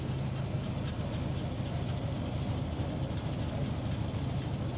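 Wood pellet mill running with a steady, even hum. Fresh pellets and sawdust drop down its metal chute onto a mesh screen with a light rattle.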